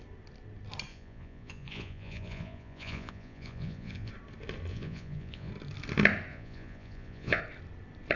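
Table knife and fork cutting through a crispy panko-breaded fried fish fillet: faint crackling crunches of the crust, with three sharper clicks near the end.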